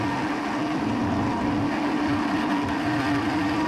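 Aciera F1 milling machine running at about 2000 RPM with a steady hum and a constant tone, while the cutter is fed full depth through a thick brass ratchet wheel blank.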